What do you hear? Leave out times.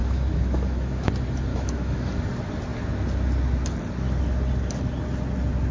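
Steady low rumble of a motor vehicle running, with a few light, sharp clicks scattered through it.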